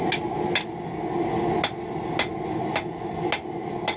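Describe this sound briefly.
Hand hammer striking red-hot scythe-blade steel on an anvil, forging it out.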